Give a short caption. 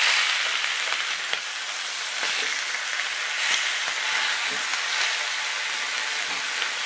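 Marinated pork ribs sizzling in oil in a frying pan: a steady hiss with scattered pops and crackles.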